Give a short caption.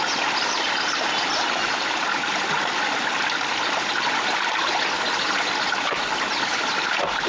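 Shallow stream running steadily over rocks, with a few brief sharp knocks and splashes as someone wades and moves wooden poles.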